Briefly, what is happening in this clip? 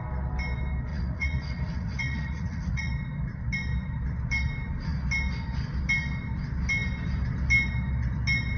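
Diesel freight locomotive's air horn sounding a long blast, a short one and another long blast as the train approaches. After the horn stops, the locomotive's engine and rolling wheels rumble louder as it draws near, with a quick regular ticking over it.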